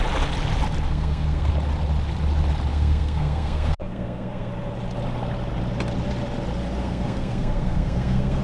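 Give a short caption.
Motorboat running at speed across open water: a steady engine drone with water rushing and wind on the microphone.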